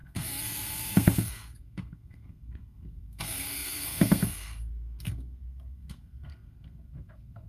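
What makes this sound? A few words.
cordless drill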